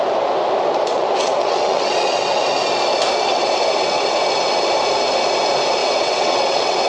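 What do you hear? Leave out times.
Cordless Ryobi driver's motor whining under load in two long runs.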